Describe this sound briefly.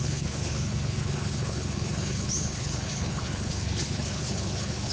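Steady low rumble.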